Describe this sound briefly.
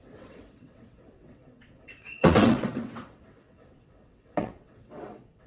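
Stemmed cocktail glasses being polished with a cloth and set down on a bar counter one after another.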